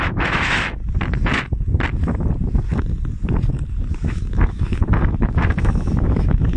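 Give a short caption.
Wind noise on the microphone over the scrape and hiss of ice skate blades gliding and pushing on smooth natural lake ice.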